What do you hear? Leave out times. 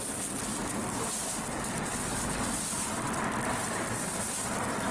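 Thin plastic bag rustling and crinkling steadily, handled close up as sliced blood sausage and offal are scooped into it by gloved hands.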